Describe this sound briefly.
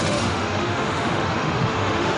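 Steady, loud background noise, an even hiss and rumble with no clear tone.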